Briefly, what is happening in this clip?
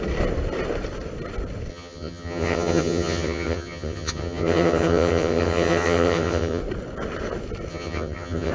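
Skis scraping and carving over packed snow on a downhill run.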